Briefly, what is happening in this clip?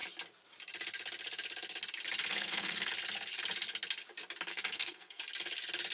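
A stick stirring car paint mixed with hardener and thinner in a metal paint can, scraping and swishing in irregular strokes.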